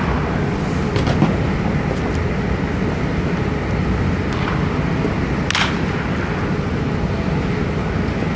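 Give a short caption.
Baseball bat striking pitched balls.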